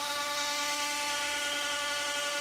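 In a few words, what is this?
drone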